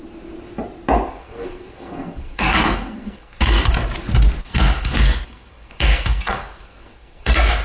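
Eggs spinning, wobbling and knocking on a wooden tabletop: a run of irregular sharp knocks and thumps on the wood, and one raw egg cracks open. Boys laugh near the end.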